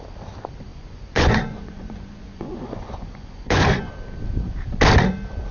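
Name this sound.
rifle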